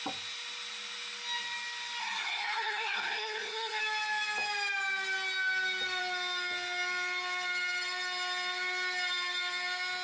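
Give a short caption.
A handheld trim router running and cutting along the edge of a wooden board: a steady high whine that drops slightly in pitch as it bites into the cut.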